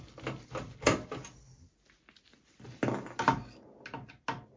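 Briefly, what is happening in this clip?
Screwdriver backing out motherboard screws from a steel PC case: irregular clicks and small knocks of the bit in the screw heads and against the metal, with short pauses between screws.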